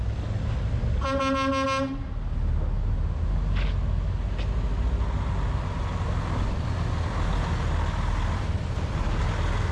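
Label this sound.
truck engine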